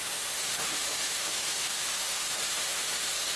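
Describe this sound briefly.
Chopped onion, tomato, carrots and corn sizzling steadily in hot oil in a nonstick pan as they are stirred with a spatula, with a few soft scrapes. This is the aderezo, the sautéed base, frying.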